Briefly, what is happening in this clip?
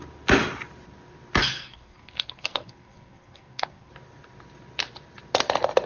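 Fingers pressing through the bubbles of a silicone pop-it fidget toy.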